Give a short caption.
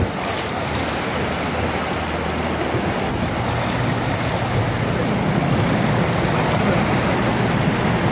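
Waves washing and breaking against a rocky shoreline.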